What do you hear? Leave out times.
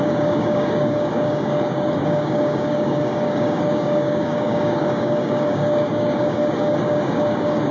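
Steady in-flight cabin noise of an Embraer Phenom 100 light jet: its rear-mounted turbofan engines and the rush of air over the fuselage, with a steady whine running through it.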